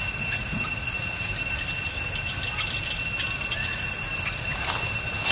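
Steady high-pitched drone of insects, one unbroken whine with a low rumble beneath it. Near the end come a few crackling rustles of dry leaves.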